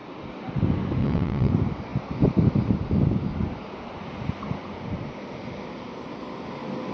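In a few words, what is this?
freight train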